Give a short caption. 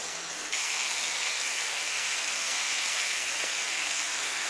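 Chopped mushroom filling sizzling in a wide steel pan over a fire, a steady even hiss.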